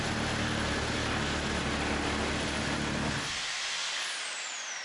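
Reciprocating saw (Sawzall) cutting wood. About three and a half seconds in the trigger is released and the motor winds down with a falling whine.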